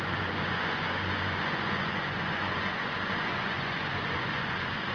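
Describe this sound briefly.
Komatsu D575A-3SD Superdozer's 1,150 hp V12 diesel engine running steadily under load as the dozer pushes a blade full of earth.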